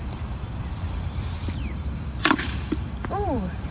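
A single sharp crack about two and a half seconds in: a hand tool striking a rock set on a wooden tree stump to break it open.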